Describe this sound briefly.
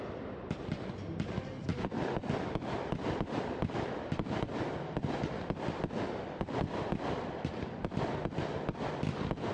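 Consumer aerial firework cakes firing a dense, continuous barrage.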